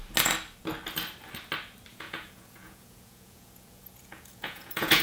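Metal fishing spinners and spoons and a plastic lure being handled on a wooden tabletop: a string of small clicks and clinks over the first couple of seconds, then another cluster of clicks and knocks near the end.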